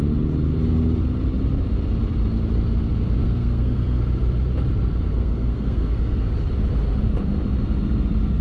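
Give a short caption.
Motorcycle engine running at road speed, heard on board over heavy wind rumble, its pitch rising and falling as the speed changes.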